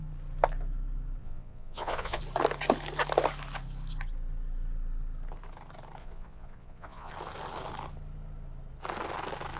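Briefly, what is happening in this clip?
A car tyre rolling over and crushing wrapped objects on concrete.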